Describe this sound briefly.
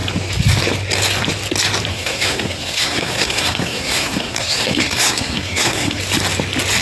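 Footsteps through grass and brush, with irregular rustling and snapping of stalks underfoot.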